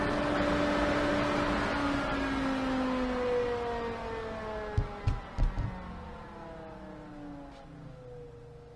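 1.5 horsepower variable-speed pool pump winding down from full speed: the motor's whine and the water rush through the pipes fall steadily in pitch and fade away. A couple of dull thumps come about halfway through.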